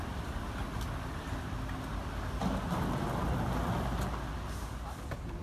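Street traffic noise beside a city bus at a stop: a steady rumble of road vehicles with a slight swell in the middle, and faint voices in the background.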